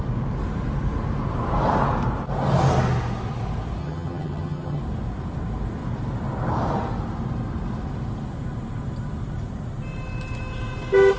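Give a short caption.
Steady road noise inside a moving car.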